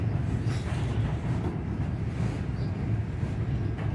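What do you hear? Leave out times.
Freight train rolling across a steel truss railroad bridge: a steady low rumble of passing cars with scattered clanks.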